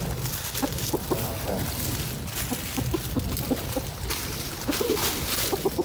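Hens clucking softly: a loose string of short, low clucks that come more often toward the end.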